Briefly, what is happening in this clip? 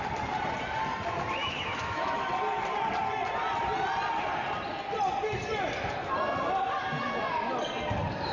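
Basketball being dribbled on a gym's hardwood floor amid the steady chatter and calls of spectators.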